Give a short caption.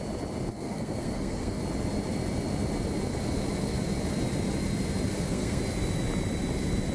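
Quadternium Spidex V3 quadcopter's motors and propellers in flight, picked up by the GoPro mounted on it: a steady low hum with high whines over a rushing noise.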